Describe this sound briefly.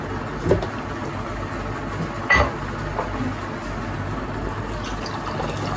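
Milk poured from a glass into a plastic blender bottle, a faint steady pour.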